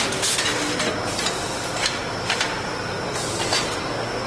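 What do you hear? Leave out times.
Matrix vertical form-fill-seal bagging machine running a bag-in-bag filter-pack cycle.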